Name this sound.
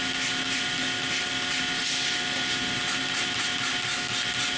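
fountain pen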